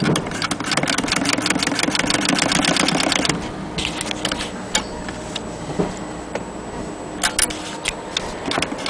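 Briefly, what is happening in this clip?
Willcox & Gibbs hand-cranked chain-stitch sewing machine stitching through fabric.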